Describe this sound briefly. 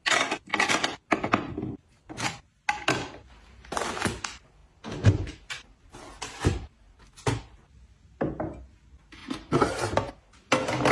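Hard plastic desk organizers and stationery being handled and set down into plastic trays: a run of light clacks and taps, with a few longer sliding noises in between.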